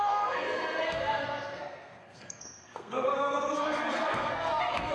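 Players' voices calling out across a gym, over a basketball bouncing on the wooden floor, with a quieter spell about one and a half seconds in.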